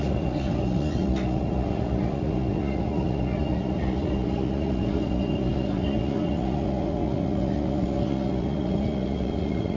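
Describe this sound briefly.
Steady electrical hum of a stationary Kawasaki C151 train heard from inside the car: several fixed tones held level throughout.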